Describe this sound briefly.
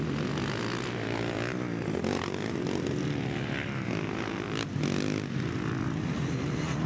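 Motocross bike engines revving hard, their pitch rising and falling as the riders accelerate, shift and back off around the dirt track, with more than one bike running at once.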